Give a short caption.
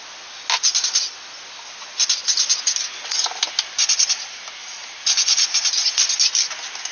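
Small metal camp-stove parts clicking, tapping and scraping as they are handled and fitted together by hand, with a screwdriver turning a screw into the stove's tank.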